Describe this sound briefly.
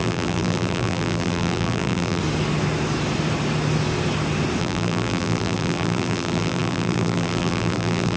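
Steady hiss of air being sucked into the vacuum jacket of a GE 0.7 T MRI magnet past its partly drawn vacuum port plug, as the insulating vacuum is released. A steady low hum runs underneath.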